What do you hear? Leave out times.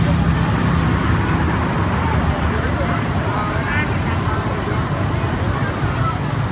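Busy street traffic, mostly motorbikes and cars running past, mixed with the chatter of a crowd of people, a steady din throughout.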